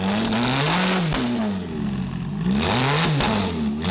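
Sports car engine being revved hard several times, its pitch climbing and falling with each blip. It is loud.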